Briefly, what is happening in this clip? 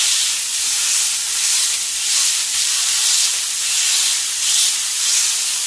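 Ground beef sizzling in butter on a Blackstone flat-top griddle at searing heat as the balls are smashed thin with a spatula, a steady frying hiss with faint scrapes of the spatula on the steel plate.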